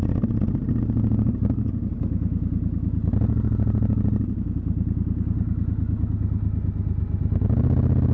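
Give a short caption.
Triumph Scrambler 1200 XC's parallel-twin engine running through city riding.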